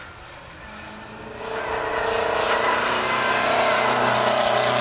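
Vintage racing car's engine running hard up the hill climb, a steady note growing louder as the car approaches and rounds the bend, loudest near the end before it cuts off suddenly.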